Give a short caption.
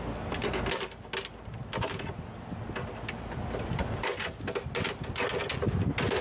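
Plastic housing and parts of an HP inkjet printer being pried, snapped and pulled apart by hand: irregular clicks, cracks and rattles.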